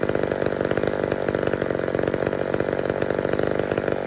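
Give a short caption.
McCulloch MAC 10-10 two-stroke chainsaw idling steadily on its own.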